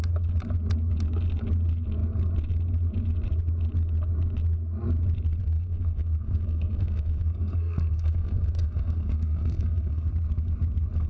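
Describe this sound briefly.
Steady low rumble of a ride heard from a camera mounted on a moving two-wheeler: wind on the microphone and road noise, with scattered clicks and rattles.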